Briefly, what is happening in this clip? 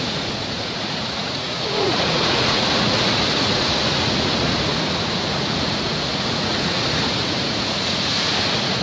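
Rough sea.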